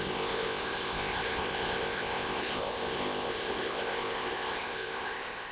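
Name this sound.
train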